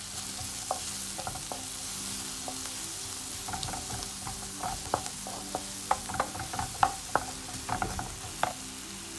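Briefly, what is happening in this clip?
Sliced onions sizzling in oil in a pan, stirred with a wooden spatula that knocks and scrapes against the pan in quick clusters of taps over a steady hiss.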